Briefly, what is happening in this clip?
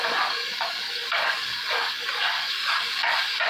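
Shrimp, onions and garlic sizzling in butter and white wine in a nonstick electric skillet as the wine cooks down, stirred with a spatula.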